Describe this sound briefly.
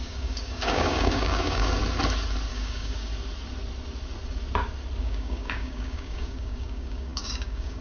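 A cooking utensil stirring and clinking against a pot of goat liver.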